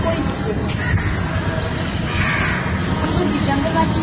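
A bird's harsh call about two and a half seconds in, over steady outdoor background noise, with a single sharp knock about a second in.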